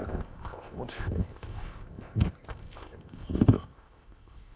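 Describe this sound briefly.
Water sloshing and splashing against a kayak's hull in uneven surges, with some wind on the microphone.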